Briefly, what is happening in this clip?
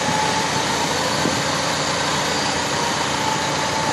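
Truck-mounted mobile crane's diesel engine running steadily as it hoists a narrowboat out of the canal.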